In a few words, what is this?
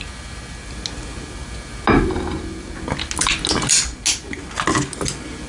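bowl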